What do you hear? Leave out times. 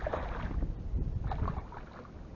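Irregular rustling and water splashing at a reedy lake shore, from footsteps through wet grass and shallow water.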